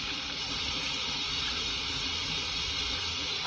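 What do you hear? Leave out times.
Water from a hose pouring onto metal mesh in a steel sink.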